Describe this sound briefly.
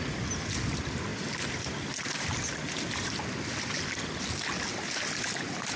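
Shallow floodwater running down a gravel road in rivulets, a steady trickling wash, with scattered crunching steps on the wet gravel.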